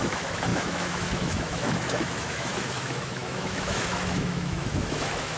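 Wind buffeting the microphone and small waves washing on a pebble shore, with a faint steady hum of a small motor that comes and goes.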